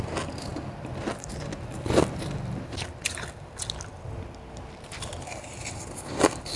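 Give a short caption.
Close-miked crunching and chewing of crushed and powdery molded ice taken in big bites, along with a wooden spoon digging into the ice in the bowl.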